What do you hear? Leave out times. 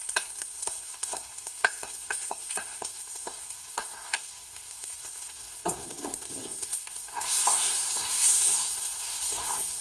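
Tadka of mustard seeds, urad dal, cumin, dried red chilies, ginger-garlic paste and ground spices sizzling in hot oil in a small frying pan.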